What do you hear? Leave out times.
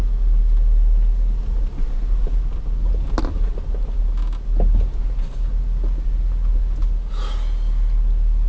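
Steady low rumble of an off-road vehicle crawling slowly over a rocky dirt trail, with scattered knocks and clunks.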